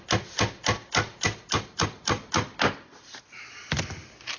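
Hammer driving a galvanized finishing nail into wooden tongue-and-groove soffit boards: a quick, even run of about eleven blows, roughly three and a half a second, then a few scattered taps about four seconds in.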